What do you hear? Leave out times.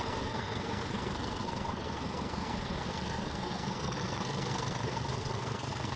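Heritage diesel locomotive running under power, a loud steady engine sound with a high whistle that slowly rises in pitch.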